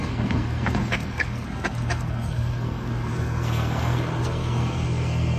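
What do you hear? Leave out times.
Mallard ducks giving short, soft quacks at the water's edge.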